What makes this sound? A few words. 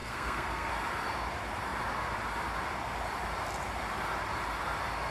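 train, crossing bell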